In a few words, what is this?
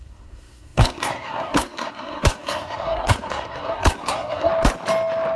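pistol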